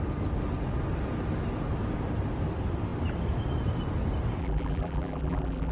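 Steady low outdoor background rumble, with a few faint, short, high bird calls about half a second in and around three and a half seconds in.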